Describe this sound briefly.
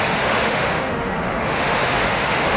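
Loud, steady rushing noise of a large waterfall, mixed with wind buffeting the microphone.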